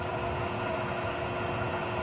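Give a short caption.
Homemade oil-burning stove running steadily, its blower forcing air through the pipe into the burning fish oil, giving a constant whir of fan and flame with a steady hum.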